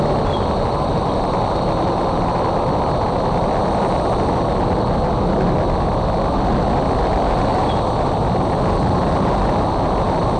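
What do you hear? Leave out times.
Motorcycle riding in slow city traffic: the bike's engine running under a steady, dense rumble of wind and road noise on the microphone.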